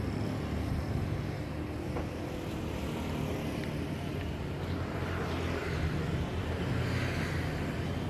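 Road traffic noise: motorbikes and cars running and passing along a town street, a steady rumble that swells a little about halfway through as a vehicle goes by.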